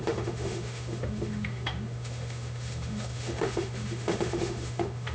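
Plastic-gloved hands handling a raw whole chicken and picking seasoning from a small dish: soft rustling with scattered light clicks, the sharpest click near the end, over a steady low hum.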